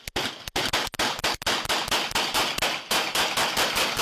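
Rapid, sustained gunfire: a long string of loud, close shots, about four to five a second.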